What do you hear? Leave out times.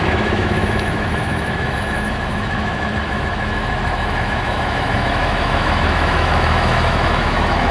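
Bombardier Talent diesel multiple unit moving at low speed while shunting, its engine giving a steady hum.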